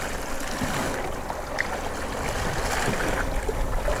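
Steady rush of wind on the microphone and sea water sloshing against the boat's hull, with a heavy low rumble.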